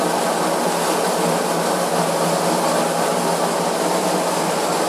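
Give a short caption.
Diesel injection pump test bench running steadily, spinning an Isuzu 4JB1's rotary injection pump while it is calibrated.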